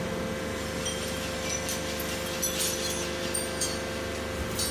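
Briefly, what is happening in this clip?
Huake heavy-duty hydraulic scrap metal shear running, its hydraulic power unit humming steadily as the shear blade lifts.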